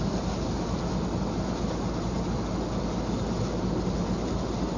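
Steady low rumble of the JR Miyajima ferry's engine underway, with an even rush of wind and water over it.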